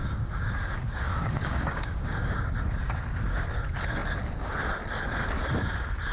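Mountain bike descending a trail at speed: wind buffeting the microphone over constant tyre and trail noise, with short rattles and clicks from the bike.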